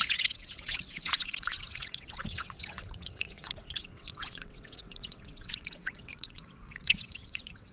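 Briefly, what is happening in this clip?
Dozens of small fish thrashing and splashing in a shallow trickle of water, a dense, irregular patter of small splashes over running water.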